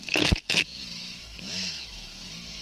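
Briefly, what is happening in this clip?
Dirt bike engine running at low speed and revving up and down unevenly as the bike is worked through deep snow and brush.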